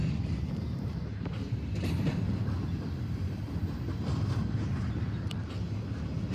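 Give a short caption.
Double-stack intermodal container train rolling past at speed close by: a steady rumble of steel wheels on rail.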